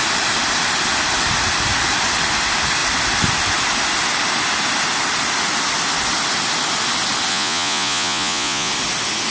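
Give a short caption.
Small waterfall cascading down mossy rock steps: a steady rush of falling water.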